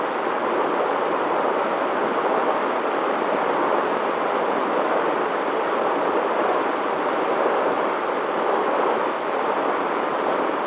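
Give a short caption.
Steady rush of wind and propeller noise on an FPV aircraft's onboard camera microphone in cruising flight, with a faint steady hum underneath.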